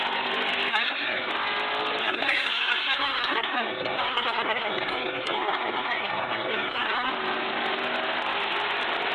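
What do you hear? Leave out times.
Late model race car V8 engine running at speed on a race track, loud and steady.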